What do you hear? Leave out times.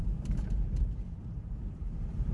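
Steady low rumble of a vehicle on the move, with a few faint clicks.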